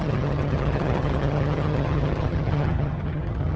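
Space Shuttle main engine, a liquid hydrogen–oxygen rocket engine, firing on a test stand: a loud, steady wall of noise, deepest in the low end.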